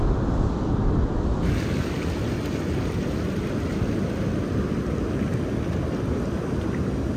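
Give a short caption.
Ocean surf washing continuously onto a sandy beach, with a low rumble of wind on the microphone.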